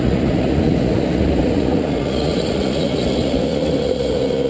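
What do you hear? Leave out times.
Indoor rental go-kart running at speed on the track, its motor note dipping and rising gently with the throttle through the corners over a steady rush of noise.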